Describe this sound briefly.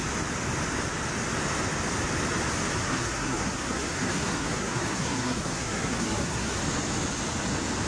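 Water rushing out of the open gates of a dam spillway.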